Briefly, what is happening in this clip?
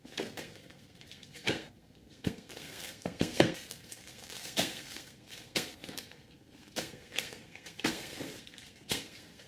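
Plastic mailer bags and padded shipping envelopes crinkling and rustling in short, irregular bursts as they are handled and set down in a pile.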